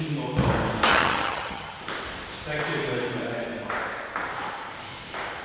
kinder spielen tischtennis im saal des kinder- und jugendzentrums big palais.